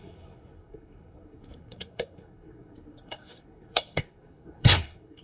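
A few sharp plastic clicks and taps from handling a squeeze tube of charcoal face scrub, scattered over the last four seconds, with one louder knock about four and a half seconds in.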